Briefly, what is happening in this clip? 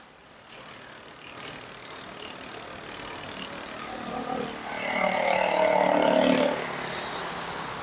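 Street traffic on a city road.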